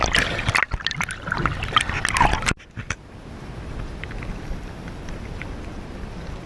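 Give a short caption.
Swimming-pool water splashing and sloshing around a handheld waterproof camera held by a swimmer.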